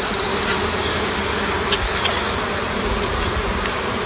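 Honey bees buzzing around an open hive: a faint, steady hum of many wings.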